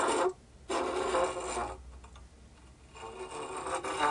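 The tip of a 1/8-inch bit on a hand-turned CNC tramming jig scraping across the spoilboard in uneven bouts, dying away for about a second in the middle. The scrape drops out where the bit loses contact with the bed, the sign that the spindle is out of tram, leaning so that one corner of the bed sits lower.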